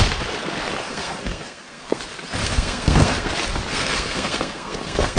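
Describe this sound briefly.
Rustling and dull thumps of a camera being handled and carried.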